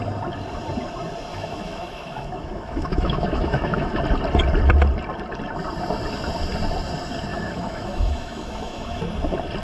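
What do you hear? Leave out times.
Underwater sound of a scuba diver breathing through a regulator.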